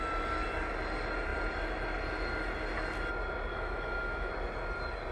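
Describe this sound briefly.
Diesel-electric locomotives idling with a steady engine drone.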